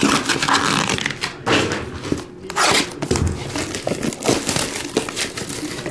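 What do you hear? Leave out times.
Plastic wrapping crinkling and tearing as a sealed trading-card hobby box is opened, with sharp knocks and rustles of the cardboard mini-boxes being handled and set down.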